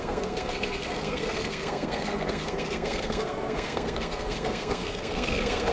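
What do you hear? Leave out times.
Electric one-wheel board rolling over wet gravel. The hub motor's whine wavers gently in pitch with speed over the steady crunch and rumble of the tyre on the stones.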